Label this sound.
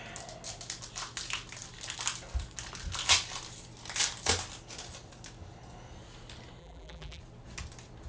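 trading cards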